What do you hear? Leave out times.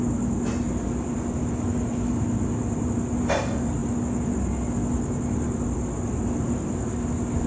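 Crickets trilling in one continuous high-pitched band over a steady low hum and even background noise.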